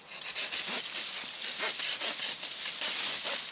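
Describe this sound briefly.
Sago palm fronds rustling and crackling as they are handled.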